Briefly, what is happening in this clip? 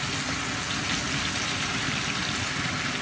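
Chicken liver and onions sizzling in oil and sauce in a frying pan, a steady frying hiss with scattered small pops.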